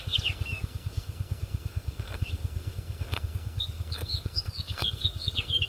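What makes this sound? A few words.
songbird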